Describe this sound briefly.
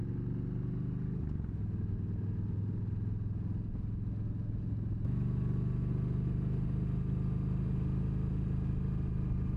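V-twin cruiser motorcycle engine pulling away and accelerating.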